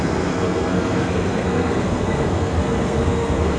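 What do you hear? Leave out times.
Kintetsu electric train's steady rumble, with a faint steady hum above it.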